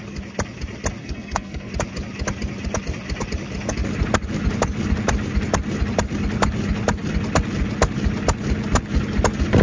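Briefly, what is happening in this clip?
Old single-cylinder stationary farm engines running, heard in several abrupt cuts. For much of the time it is an even beat of sharp firing knocks.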